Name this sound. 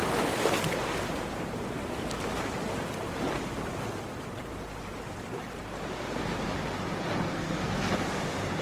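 boat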